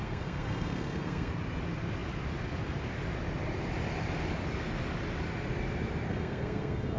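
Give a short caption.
City traffic noise with motorbikes and cars going by.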